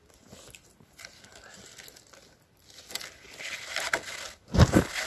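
Cord being pulled tight and wound around the wooden poles of a lashing in a run of rasping swishes, building up and loudest near the end, with a dull bump.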